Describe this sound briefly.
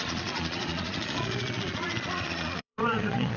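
Super Stock pulling tractor's turbocharged diesel engine at full power through a pull.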